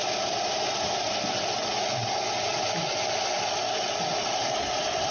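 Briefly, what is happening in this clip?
Aerosol can of expanding spray foam hissing steadily as foam is injected into a lawn mower tire.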